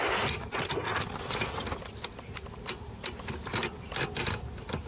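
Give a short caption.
Irregular metallic clicks and clinks of hand tools and bolts as the bolts of a stainless steel tapping saddle on a PVC water main are fitted and tightened, over a steady low hum.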